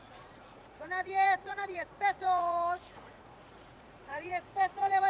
Jardín de San Luis Park, Av. 10 Ote., Centro histórico de Puebla, Puebla, Pue., Mexique - Puebla (Mexique) - 5 de Mayo
Puebla (Mexique)
La rue est saturée d'annonces publicitaires.
ambiance
Puebla, México, 20 September 2019, 10:00